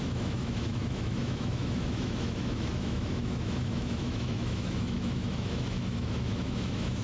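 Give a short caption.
Twin-turbo methanol-fueled SML racing engine running steadily on an engine dyno, holding an even speed with a loud, constant drone.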